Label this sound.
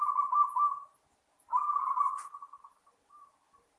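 zebra dove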